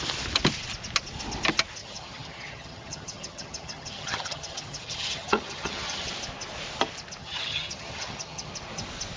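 Fixed-spool fishing reel being wound in while a fish is played on a feeder rod, a fast even run of light ticks from the turning reel, with a few sharper clicks along the way.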